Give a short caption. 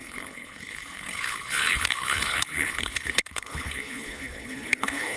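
Dirt bike engine heard from the rider's own bike, revving up and down as it rides a rough trail.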